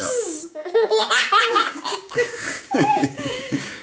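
A six-month-old baby laughing in a run of repeated bursts that starts suddenly and goes on for nearly four seconds.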